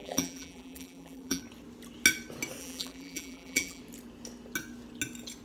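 Metal fork clinking and scraping against a ceramic dinner plate while eating: about seven sharp, briefly ringing clinks spread unevenly, the loudest a little past two seconds in.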